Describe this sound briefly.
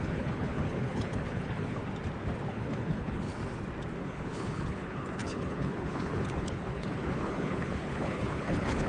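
Lamborghini Gallardo LP 570-4 Spyder Performante's V10 engine and exhaust running as the car drives in traffic, mixed with road noise.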